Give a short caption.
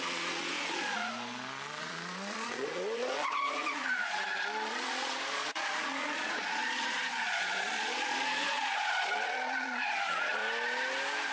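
A car doing a sustained burnout or donuts: tyres squealing continuously while the engine revs climb and drop again and again.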